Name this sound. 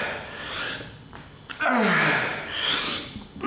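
grunting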